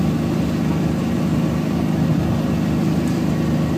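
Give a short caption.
Volkswagen New Beetle's engine idling, heard from inside the cabin as a steady low hum.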